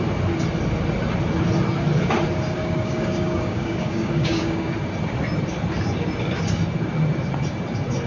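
Cabin of a Solaris Urbino 18 articulated city bus under way: steady engine and drivetrain hum, with a few sharp clicks.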